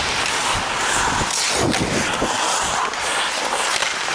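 Ice skate blades scraping and carving on the rink surface, heard close up through a helmet-mounted camera, with sharp knocks from hockey sticks or puck: one about halfway through and a quick pair near the end.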